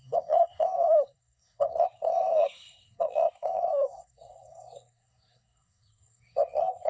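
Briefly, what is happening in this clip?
Spotted dove (tekukur) cooing over and over in phrases of several notes, with short pauses between the phrases.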